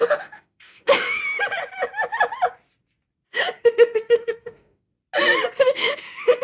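A person laughing off camera in three bouts of rapid, high-pitched giggles.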